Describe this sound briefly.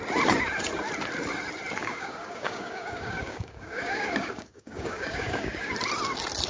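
An FTX Kanyon RC crawler's electric motor and gears whining as the truck crawls over rocks, the pitch wavering up and down with the throttle.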